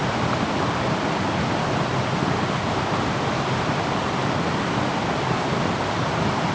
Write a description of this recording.
Faced with streams, Zoom H2n MS+ XY